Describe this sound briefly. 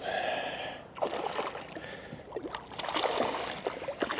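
Water splashing and sloshing at the surface as a hooked spotted bass is fought and reeled to the side of the boat, with a few sharp ticks and knocks of handling.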